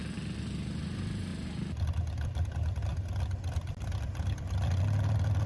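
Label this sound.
tractor engine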